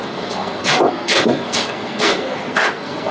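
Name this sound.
knocks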